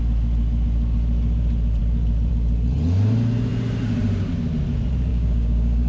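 Corvette V8 engine running at idle with a deep, steady rumble. About two and a half seconds in it is revved once, the pitch rising and then falling back to idle within a second or two.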